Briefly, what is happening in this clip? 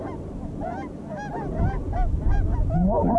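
A flock of geese honking and clucking, many overlapping calls in quick succession.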